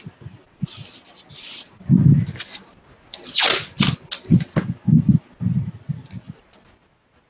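Masking tape pulled off the roll in short rasps, with one loud rip partway through, followed by a few clicks and soft knocks from handling the tape and the mold form on the table.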